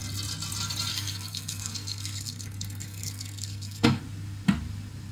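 Mustard seeds and urad dal sizzling with a fine crackle in hot sesame oil. Two short knocks come a little past the middle.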